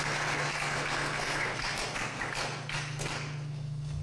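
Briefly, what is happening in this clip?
Audience applauding, dense and steady.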